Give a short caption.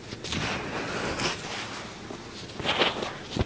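A wet wipe rubbed over the ear of a binaural microphone: close, irregular rustling and swishing strokes, repeated many times.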